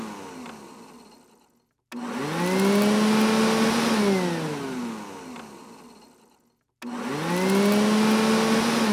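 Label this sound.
robot vacuum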